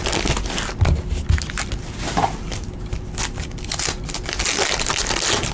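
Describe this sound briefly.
Foil wrappers of 2017-18 Donruss Basketball card packs being torn open and crumpled by hand, in repeated irregular bursts of crinkling.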